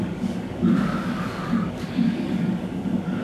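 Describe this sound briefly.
A woman in labour breathing heavily through the pain, with two long breaths out, over a steady low hum.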